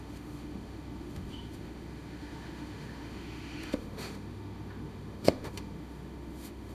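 Small kitchen knife trimming shiitake mushroom stems on a plastic cutting board: a few faint cuts and taps, with one sharper knock of the blade on the board about five and a half seconds in. A steady low machine hum runs underneath.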